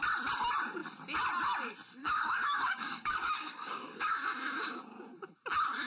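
Small terrier snarling and yapping in rough play, a rapid run of short, choppy yips and growls with a brief pause a little past five seconds in.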